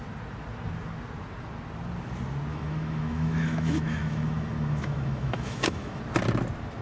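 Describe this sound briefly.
Steady background noise.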